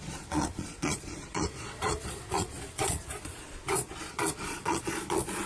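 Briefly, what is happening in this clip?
Large tailor's shears cutting along a chalk line through trouser cloth.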